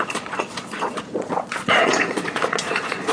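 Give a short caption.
A person eating noodles.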